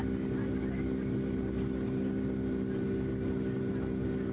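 Jet airliner's turbofan engine heard from inside the cabin during the climb after takeoff: a loud, steady drone with several low humming tones and a faint steady whine above them.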